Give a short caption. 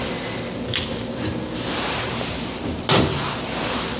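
Hot baked potatoes being lifted from the oven with a big metal fork and set down on an aluminium sheet pan: a few light clicks and knocks.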